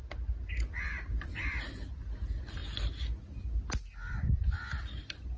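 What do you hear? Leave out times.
Crows cawing in the background, two pairs of harsh calls, while an old single-barrel 12-gauge shotgun is handled.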